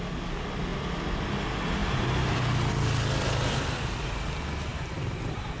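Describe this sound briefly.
Street traffic: a vehicle passes close by.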